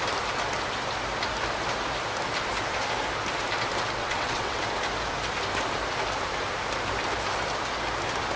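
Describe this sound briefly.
Steady rain falling: an even hiss with faint ticks of single drops.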